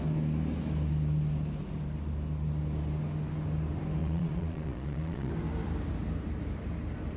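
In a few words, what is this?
truck engine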